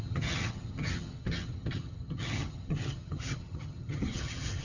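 Marine-Tex epoxy putty being mixed by hand on cardboard with a plastic tool: repeated short scraping and smearing strokes, about two a second and unevenly spaced, as the paste and hardener are worked together.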